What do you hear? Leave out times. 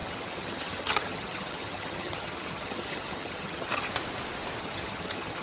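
A handful of faint, scattered clicks and taps of screws and a screwdriver on the quadcopter's plastic and metal chassis as the plate screws are tightened.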